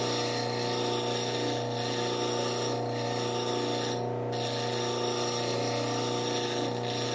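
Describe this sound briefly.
Baldor buffer used as a bench grinder switched on with a click, its motor spinning up to a steady hum.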